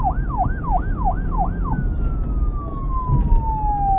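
A siren in a fast yelp, about three rising-and-falling sweeps a second. About halfway through it changes to one long, slowly falling tone, over a low rumble.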